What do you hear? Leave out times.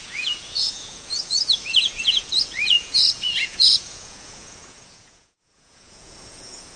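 Great-billed seed finch (bicudo) singing.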